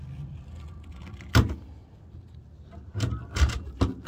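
Ural sidecar's metal trunk lid shut with one sharp thud, then its latch worked with four or five quick clicks and clunks as it is fastened.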